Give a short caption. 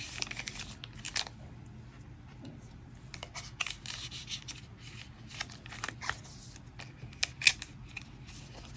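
Photocards being slid into the clear plastic sleeves of a small photocard book: soft plastic rustling and card scrapes with scattered light clicks.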